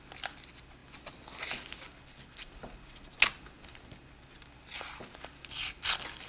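Packaging of a vintage ration chocolate bar being torn and crinkled open by hand, in short bursts, with one sharp click about three seconds in.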